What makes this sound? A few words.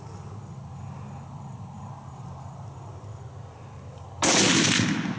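rifle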